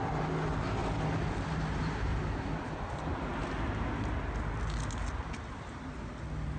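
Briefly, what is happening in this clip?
Mitsubishi G510L 5 hp single-cylinder air-cooled petrol engine running steadily on a rubber-crawler carrier converted from a threshing machine.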